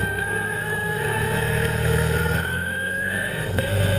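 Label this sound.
motorcycle engine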